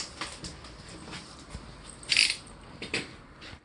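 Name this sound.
cardboard box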